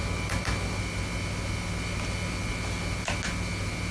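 Key clicks from the back button on a handheld Rii mini wireless keyboard: two quick double clicks, one about half a second in and another about three seconds later, over near silence.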